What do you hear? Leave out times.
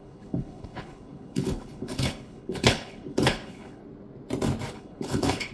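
Kitchen knife rough-chopping an onion on a plastic cutting board, striking the board in uneven runs of chops.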